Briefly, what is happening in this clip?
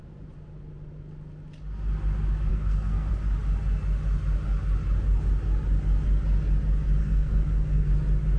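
A small engine on site machinery running steadily at constant speed.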